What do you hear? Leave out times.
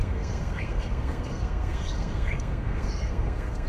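Garden ambience.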